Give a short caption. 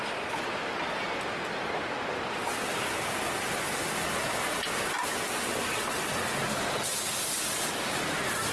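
Crepe batter sizzling on a hot round griddle as it is poured and spread thin with a wooden spreader.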